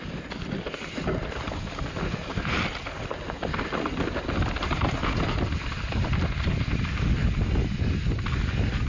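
Wind buffeting the microphone over a steady low rumble, with frequent small rattles and knocks.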